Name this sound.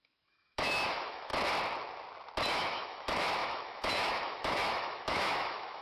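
pistol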